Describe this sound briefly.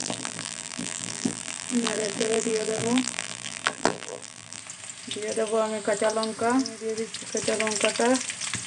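Sliced onions sizzling and crackling in hot oil in a wok, with a metal spoon stirring and scraping the pan in strokes that come and go.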